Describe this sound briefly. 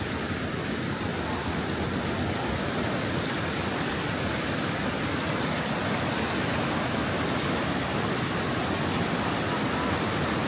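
Floodwater pouring over a construction embankment: a loud, steady, even rush of water.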